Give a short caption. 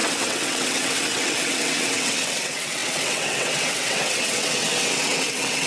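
Countertop blender set to mode 3, running loud and steady as it blends milk, chocolate syrup and ice into a thick drink.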